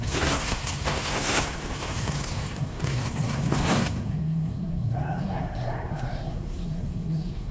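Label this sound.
dry grass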